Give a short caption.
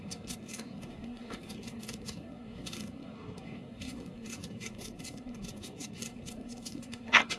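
Soft kitchen handling sounds: a wooden stick stirring and tapping against a glass measuring jug and hands squeezing tomato flesh into it, heard as scattered small clicks and taps.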